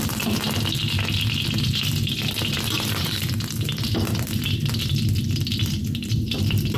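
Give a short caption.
Hot oil sizzling steadily in a wok.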